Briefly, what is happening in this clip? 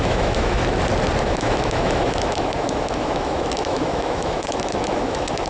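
Wood campfire crackling.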